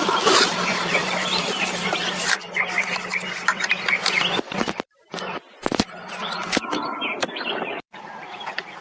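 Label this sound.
birds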